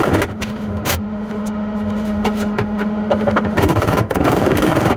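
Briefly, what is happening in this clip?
MIG welder tack-welding a sheet-metal patch into place.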